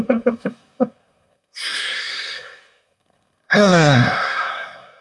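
A man laughs in a few quick chuckles, breathes out audibly, then lets out a long sigh that falls in pitch.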